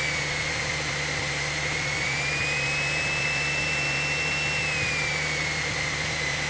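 Cessna 172 cabin noise on final approach: a steady engine and propeller drone with a high whine on top. The whine dips in pitch at the start, rises about one and a half seconds in, and falls again about four and a half seconds in, following changes in engine speed.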